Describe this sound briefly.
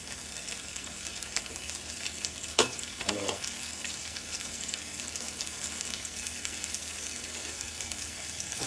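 Whole prawns sizzling in a hot cast-iron grill pan: a steady frying hiss. A few short sharp clicks and knocks break through it.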